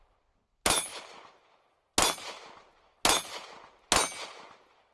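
Four handgun shots fired at uneven intervals about a second apart, each a sharp crack that trails off over about half a second.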